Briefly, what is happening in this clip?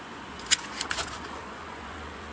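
Handling noise from a handheld camera being picked up and moved.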